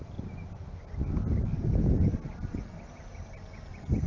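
Wind buffeting the microphone in gusts, louder in the middle.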